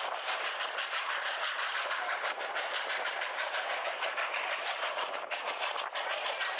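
Durango and Silverton narrow-gauge steam train running, heard from aboard, with a fast, even beat of short strokes.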